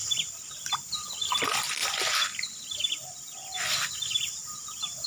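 Footsteps splashing and sloshing through shallow muddy water and brushing the grass, loudest in a few bursts about two seconds in and again near four seconds. Birds chirp and an insect drones steadily.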